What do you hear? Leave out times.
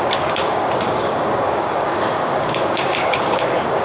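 Outdoor nature recording: a steady hiss of background noise with irregular sharp taps from a coppersmith barbet pecking at a dead tree trunk, digging out a nest hole. Faint high bird chirps come and go over it.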